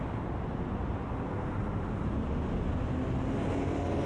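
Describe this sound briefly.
Steady road traffic on a multi-lane street, with cars passing.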